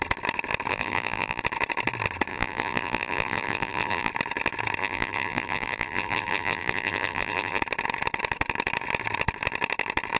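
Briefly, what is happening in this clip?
Stanley underwater hydraulic breaker hammering rock, heard underwater.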